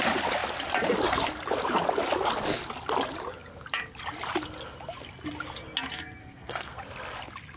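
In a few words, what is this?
water splashing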